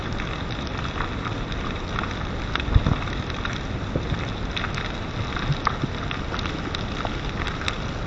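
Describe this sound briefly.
Underwater reef ambience: a steady faint crackle of fine clicks over a hiss, with a few short low thumps.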